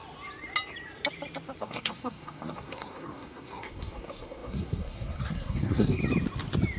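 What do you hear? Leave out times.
Chickens clucking.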